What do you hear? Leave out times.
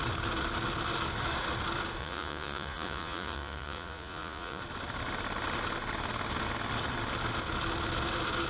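Honda Africa Twin's parallel-twin engine running on the move, with wind and road noise on the bike-mounted microphone.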